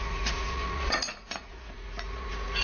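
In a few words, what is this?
centrifuge bowl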